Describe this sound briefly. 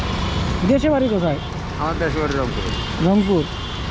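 Men talking, in short phrases with pauses, over a steady low rumble of road traffic.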